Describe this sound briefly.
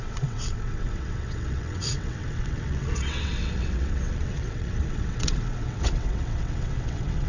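Car engine and road noise heard from inside the car.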